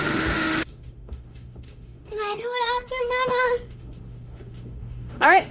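Hamilton Beach personal bullet-style blender grinding dried mushrooms into powder. Its motor runs loudly, then cuts off suddenly about half a second in.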